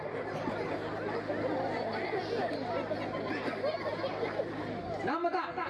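Many people chattering at once, indistinct overlapping voices in a large hall over a steady low hum, with one voice standing out more clearly near the end.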